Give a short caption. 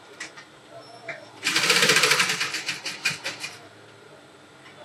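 Industrial sewing machine stitching in two short runs.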